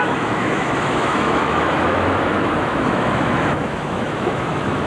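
Steady city street traffic and vehicle running noise. A brief ringing tone sounds just after the start, and the sound changes abruptly about three-quarters of the way through.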